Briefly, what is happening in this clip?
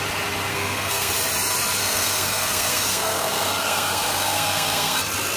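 Abrasive chop saw cutting through steel rebar: a steady, bright grinding hiss of the disc on metal over the motor's hum.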